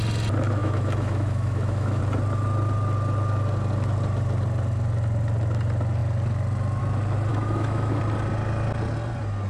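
2007 Yamaha Kodiak ATV's single-cylinder four-stroke engine running steadily under load while its plow pushes deep snow, with a faint high whine above it; the engine eases off near the end.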